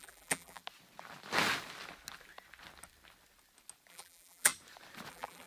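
Handling noises around a canvas awning room in snow: scattered light clicks and knocks, a short rustling crunch about a second in, and a sharp click near the end.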